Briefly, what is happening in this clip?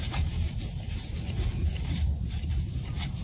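Wet, soapy makeup sponge being squeezed and rubbed between rubber-gloved hands, giving soft, irregular rubbing and squishing sounds.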